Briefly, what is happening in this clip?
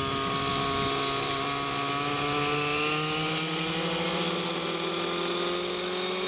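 Align T-Rex 700N nitro RC helicopter's glow engine running on the ground, with the rotor spooling up; the pitch rises slowly and steadily.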